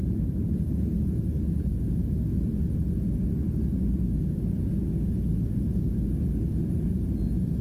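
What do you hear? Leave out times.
Boeing 737-500's CFM56-3 turbofan engines and airflow heard inside the cabin during the climb after takeoff: a loud, steady, low rumble.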